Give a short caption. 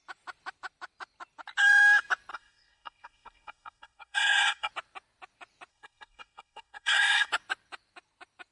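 Red junglefowl hen calling.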